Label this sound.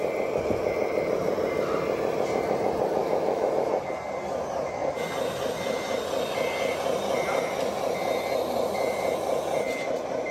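RC truck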